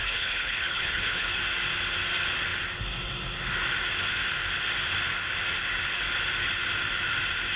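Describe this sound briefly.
Wind rushing over a helmet-mounted camera on a motorcycle at highway speed, with the bike's engine droning steadily underneath. The wind noise drops briefly a few times, as when the rider turns his head.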